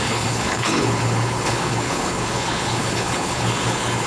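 Parker-Majestic internal grinder running under power table traverse with a steady hum. A single sharp knock comes about a second in, as the table dog trips the reversing stop.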